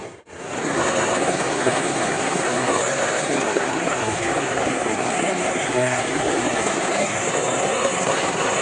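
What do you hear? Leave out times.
Steady rushing outdoor noise on a phone microphone.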